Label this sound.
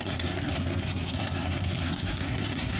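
car engine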